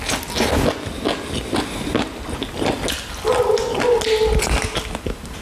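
Close-miked chewing and wet lip-smacking as mustard leaf and chicken curry with rice are eaten by hand, with many short mouth clicks. About three and a half seconds in, a steady high whine holds for about a second.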